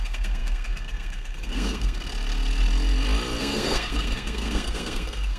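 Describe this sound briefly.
GasGas 300 enduro motorcycle ridden off-road, its engine revving up and down with the throttle.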